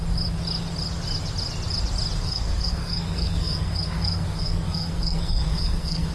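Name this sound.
cricket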